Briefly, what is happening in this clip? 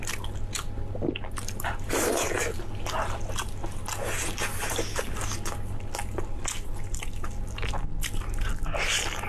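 A person chewing and biting into braised meat on the bone close to a clip-on microphone: irregular wet smacks, bites and small crunches throughout. A steady low hum runs underneath.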